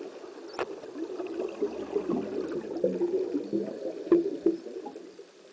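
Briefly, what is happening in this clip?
Dolphins whistling underwater.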